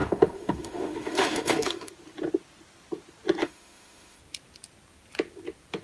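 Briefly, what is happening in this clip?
Small tools and camera parts being handled: scattered clicks, taps and light rattles in a few short clusters with quiet gaps between.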